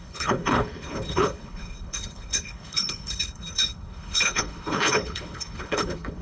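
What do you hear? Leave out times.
Steel clinks and knocks as a ball sleeve is fitted onto an implement's pin and a linch pin on a small chain is pushed through to lock it, the chain jangling.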